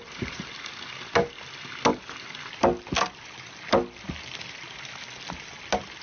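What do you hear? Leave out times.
Bamboo being chopped with a blade.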